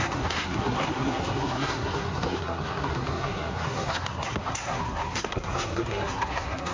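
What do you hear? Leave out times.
A motor engine running steadily.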